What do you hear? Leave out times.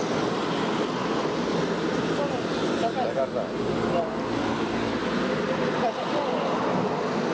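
Electric hair clipper buzzing steadily as it cuts a man's hair, over a steady background rumble.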